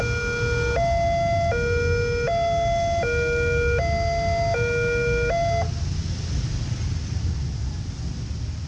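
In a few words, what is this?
crossing siren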